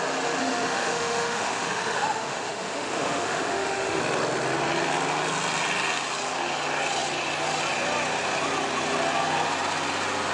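International semi truck's diesel engine running hard under load as the tractor pulls the weight sled down the track.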